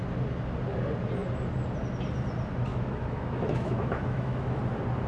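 Steady low drone of heavy site machinery engines running, with a few faint high chirps about two seconds in and a couple of light knocks later.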